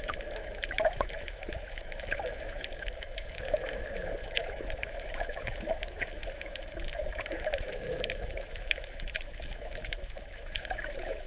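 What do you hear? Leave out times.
Underwater sound picked up by a GoPro in its waterproof housing: muffled gurgling and sloshing water, with many scattered sharp clicks.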